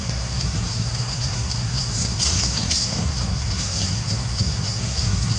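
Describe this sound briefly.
An insect calling in a fast, even, high-pitched pulse, over a low steady rumble, with a few sharp rustles and snaps of dry leaves as the macaques move and forage in the leaf litter.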